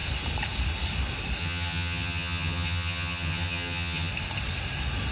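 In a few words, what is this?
ambient noise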